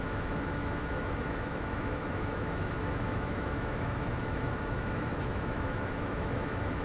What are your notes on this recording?
water pump of sewer works site at night, the city, the country & me: february 6, 2014